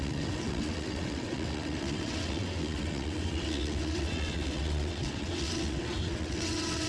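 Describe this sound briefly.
Passenger train running along the track, heard from aboard: a continuous rumble and rattle of wheels on rail.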